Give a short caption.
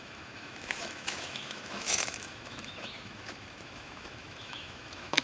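Hands working cordage on a taut ridgeline: scattered short rustles, scrapes and light clicks as a knot is tied and snugged tight.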